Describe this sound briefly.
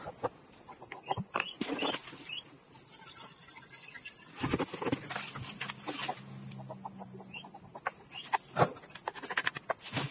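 Steady high-pitched insect chorus.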